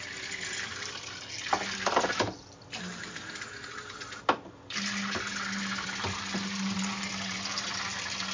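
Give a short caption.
Zuru Micro Boats, tiny battery-powered toy speedboats, running on a water track: their propellers churn the water with a steady splashing hiss. A low motor buzz comes and goes, and there are occasional sharp clicks as the plastic boats knock against the track.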